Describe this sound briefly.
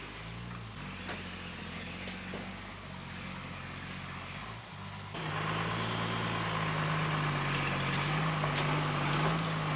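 Heavy truck engine pulling under load while towing another truck, its note rising and falling with the throttle.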